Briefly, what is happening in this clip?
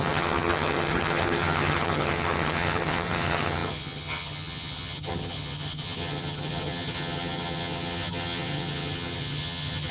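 Bucyrus-Erie 50-B steam shovel at work.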